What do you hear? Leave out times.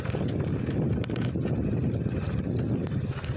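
Footsteps crunching and scuffing on a rough dirt and gravel road in a steady run of knocks, with rustling and handling noise from a handheld phone.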